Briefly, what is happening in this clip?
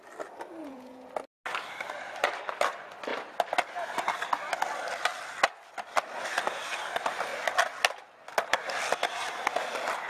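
Skateboard wheels rolling on concrete, with repeated sharp clacks of the board popping and landing.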